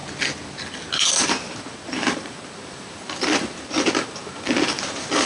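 A Doritos tortilla chip bitten with a sharp crunch about half a second in, then chewed with several softer crunches.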